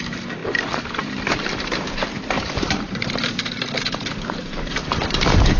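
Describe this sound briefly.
Rustling brush and the clicks and knocks of fishing rods and a plastic bait bucket as a person climbs down a rocky bank.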